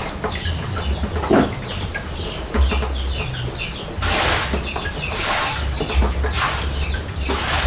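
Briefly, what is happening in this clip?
Knife cutting meat on a wooden board, with a few sharp knocks.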